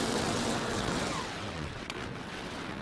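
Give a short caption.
A hotliner's electric motor and propeller run with a steady whine.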